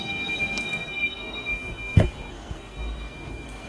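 A small bell, struck just before, rings on with several high steady tones that slowly fade away. A single knock comes about two seconds in.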